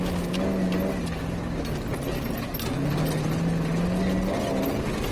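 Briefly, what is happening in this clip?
Off-road rally car's engine under hard driving over rough grass and dirt, its note repeatedly climbing and dropping as the revs rise and gears change. Knocks and rattles come from the body jolting over the bumps.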